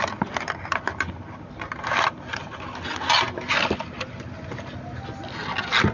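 Cardboard retail box and its white packaging insert being handled: a run of small clicks and taps, then several short rustling scrapes as the insert is slid out of the box, the loudest about five and a half seconds in.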